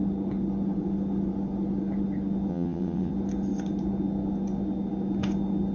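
A few small, sharp clicks and taps as a plastic tool presses an antenna cable connector down onto a laptop's M.2 wireless card, trying to snap it into place, over a steady low hum.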